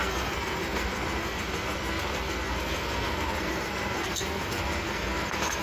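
Steady low background rumble, with a few light clicks of a steel spoon against a glass bowl as salt is stirred into powder: one at the start, one about four and a half seconds in, and a couple near the end.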